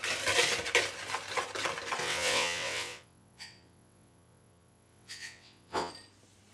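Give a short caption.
Wire whisk beating chocolate pancake batter in a mixing bowl, its wires scraping and clicking against the bowl in spells of fast strokes.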